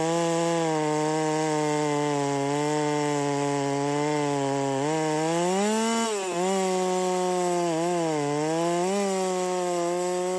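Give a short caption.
A ported Stihl 660-type big-bore chainsaw cutting through a thick log, held at high revs under load.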